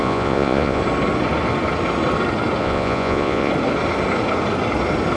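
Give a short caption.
A model hydraulic excavator's pump whines steadily, its pitch shifting slightly as the arm works.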